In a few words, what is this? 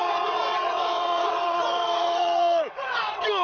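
goal shout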